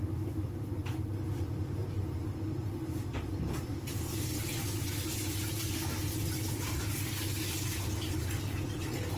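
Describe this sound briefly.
Lidded pot of soup boiling on a gas burner: a steady low hum with bubbling.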